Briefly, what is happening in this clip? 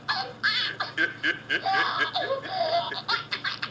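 A baby's high-pitched giggles mixed with a man's laughter in quick repeated bursts, heard over a Skype video call.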